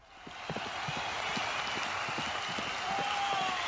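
Racetrack sound of trotting horses going past: an irregular patter of hoofbeats over a steady crowd noise that comes up from silence at the very start. A few drawn-out shouts or calls stand out about three seconds in.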